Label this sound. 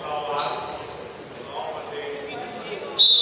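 whistle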